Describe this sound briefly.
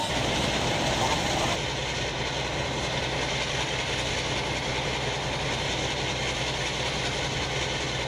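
Class 50 diesel locomotive 50014's English Electric 16-cylinder engine idling steadily.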